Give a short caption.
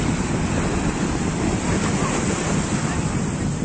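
Sea waves breaking and washing up over a sandy beach, a steady rush of surf, with heavy wind buffeting the microphone.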